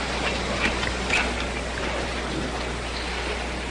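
Steady background hiss with a low hum, broken by a few short clicks about a second in.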